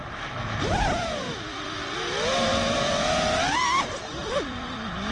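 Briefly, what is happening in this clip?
The motors and propellers of an ImpulseRC Slammed Alien 5, a 5-inch FPV freestyle quadcopter, whining in flight.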